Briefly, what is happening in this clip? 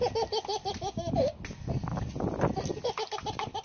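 A toddler giggling in three runs of quick, high-pitched laughs, over the spray and splatter of a garden hose nozzle.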